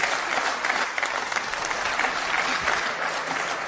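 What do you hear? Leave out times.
Members of a parliamentary chamber applauding: dense, steady clapping that holds at an even level without a break.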